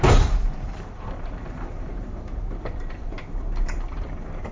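Tile display rack being handled: a short, loud scraping rush about a quarter-second in, then faint scattered clicks and knocks of the metal-framed display panels.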